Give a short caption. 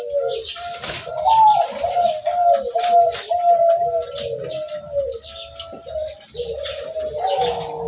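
Caged zebra doves (perkutut) cooing.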